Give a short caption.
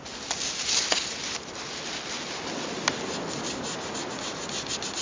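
Friction fire-making: a wooden stick worked hard against a wooden plank, a continuous rasping scrape of wood on wood, as the friction heats the wood toward an ember in the tinder.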